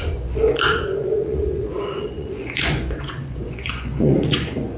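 A person chewing a mouthful of chow mein noodles close to the microphone, with a few sharp wet mouth clicks and smacks.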